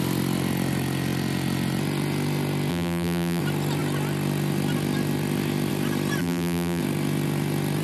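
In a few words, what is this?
boat engine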